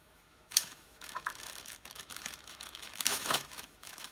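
Plastic wrapping around a chainsaw bar and chain crinkling as it is cut open and handled, with a sharp click about a second in and a louder stretch of crinkling about three seconds in.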